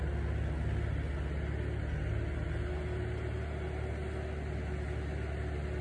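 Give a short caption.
Skid-steer loader's engine running steadily as the machine drives about and works, a continuous low drone with no sharp knocks.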